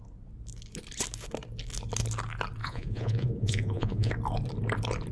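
A bite into an eyeball gummy, a white gummy shell around red jelly, with one sharp crunch a little under a second in. Close-up crunching and wet chewing follow and continue.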